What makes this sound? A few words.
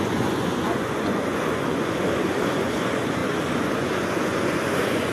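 ocean waves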